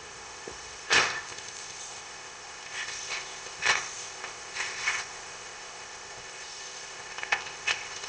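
Hard plastic jaw of a Schleich skull trap toy snapping shut with one loud sharp clack about a second in. After it come a softer click, plastic rustling, and a couple of small clicks near the end as the jaw is handled and pried open.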